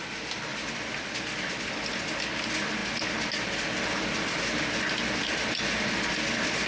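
A steady hiss that slowly grows louder, with a few light clicks and taps as hand tools and parts are handled around a UTV's shock mount and frame.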